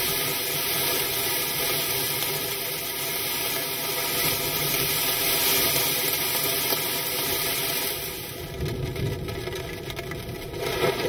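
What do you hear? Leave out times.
Category 1 hurricane wind blowing across a beach, a steady rushing noise.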